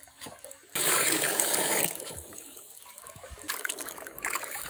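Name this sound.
pouring water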